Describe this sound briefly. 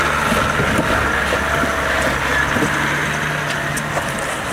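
GMC Sierra AT4 pickup's Duramax turbo-diesel engine pulling steadily at low speed as the truck crawls over large rocks, with tyres grinding and rocks knocking under them.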